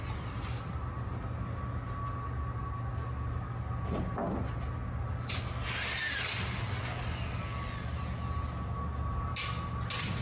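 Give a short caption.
Galvanised steel ceiling-grid channels scraping and sliding against each other as they are handled and fitted, in a few short bursts.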